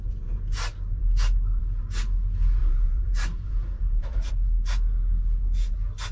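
Short, sharp hissing or scratching bursts, about ten of them at irregular half-second to one-second gaps, over a steady low hum, as the windlass solenoid's wiring terminals are covered against corrosion.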